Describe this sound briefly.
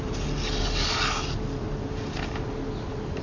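A thin-edged W2 steel knife slicing through phone book paper in two soft, hissing strokes.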